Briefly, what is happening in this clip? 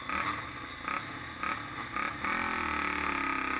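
Off-road engines running hard on a dirt trail.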